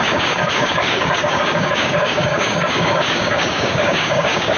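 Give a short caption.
Chenda melam: a large ensemble of chenda drums beaten with sticks, with ilathalam cymbals clashing, forming a loud, dense, continuous wall of strokes.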